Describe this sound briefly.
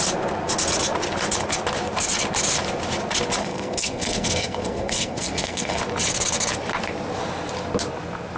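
Felt-tip pen scratching across card in short, irregular strokes as words are written by hand.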